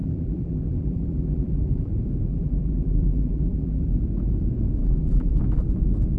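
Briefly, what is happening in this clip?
Jet airliner cabin noise: a steady low rumble of engines and airflow heard from a window seat.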